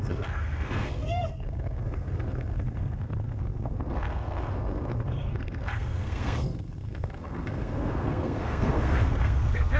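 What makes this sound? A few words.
wind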